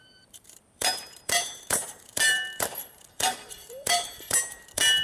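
A shot timer's start beep, then a rapid string of about ten rifle shots at roughly two a second, each followed by the ringing of a hit steel target.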